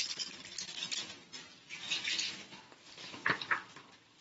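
A hardcover picture book being opened and its pages handled: a string of soft, irregular rustles and papery scrapes.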